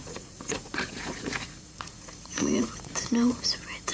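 Light clicks and taps of small items being handled in a plastic storage box, then two short murmured voice sounds near the end.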